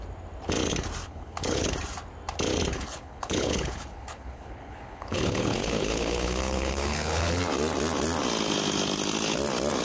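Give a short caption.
Stihl MS 280 two-stroke chainsaw pull-started: several short bursts from pulls on the starter.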